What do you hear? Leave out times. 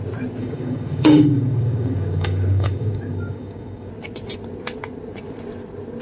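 Sharp cracks and small clicks as an old paintbrush's plastic handle is broken away from its rusty metal ferrule.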